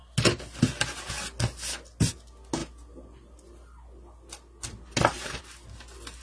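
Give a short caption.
Hands handling craft supplies on a work table.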